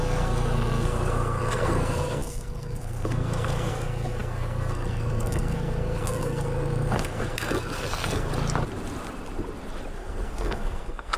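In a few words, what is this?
boat motor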